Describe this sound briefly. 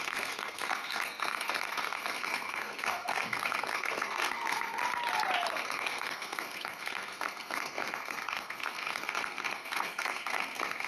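Many people clapping together in sustained applause, a dense, even patter of claps.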